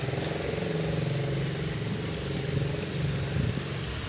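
A motor vehicle engine running steadily, a low hum with a steady pitch.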